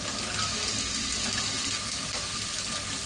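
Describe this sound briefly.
Chopped onions sizzling in hot oil in a kadai, a steady hiss.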